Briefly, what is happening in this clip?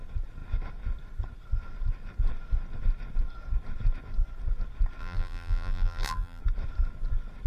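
Irregular low thudding and rumble from a bike-mounted action camera jolted as a mountain bike is pushed uphill over rough forest ground.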